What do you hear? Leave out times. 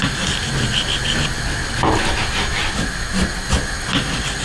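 Kitchen sounds of dishes and utensils being handled: scattered, irregular clinks and knocks over a steady room background.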